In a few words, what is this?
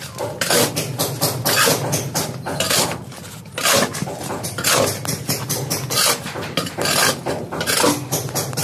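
cement mortar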